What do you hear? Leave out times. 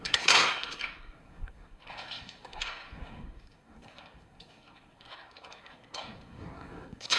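Whole blanched almonds rattling and clattering as they are dropped by hand into a plastic food processor bowl and gathered off a metal baking sheet.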